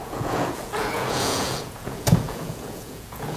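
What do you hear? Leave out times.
Handling of fish fillets on a wooden cutting board.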